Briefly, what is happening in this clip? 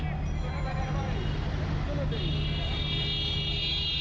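Busy city street traffic: a steady low engine rumble.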